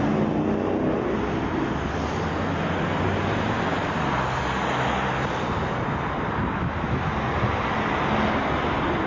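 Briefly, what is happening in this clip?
Street traffic: cars passing on the road, a steady wash of engine and tyre noise that swells as vehicles go by.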